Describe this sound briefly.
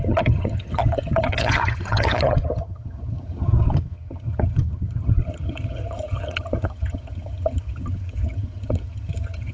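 Underwater sound through a camera housing.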